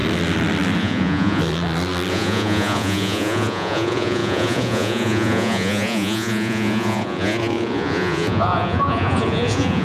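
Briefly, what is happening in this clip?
Several motocross bikes racing on the track, their engines revving up and falling back over and over, so that their sounds overlap into one continuous, loud mix.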